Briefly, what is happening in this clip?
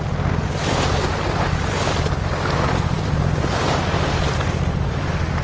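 Wind buffeting the microphone in frequent gusts over a steady low hum from a passing large cargo ship, with water noise beneath.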